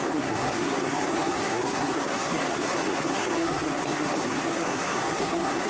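Boeing 747-400's GE CF6 turbofans running at low taxi power, heard inside the cabin: a steady rush with a constant hum and no spool-up yet. A faint tick about three and a half seconds in.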